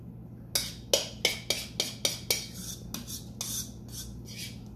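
Metal spoon scraping guacamole out of a ceramic bowl onto a plate. A quick run of about seven clinks comes in the first half, then softer scraping.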